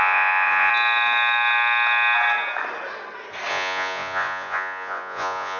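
Gym scoreboard horn blaring for about two and a half seconds before cutting off, followed by voices and general gym noise.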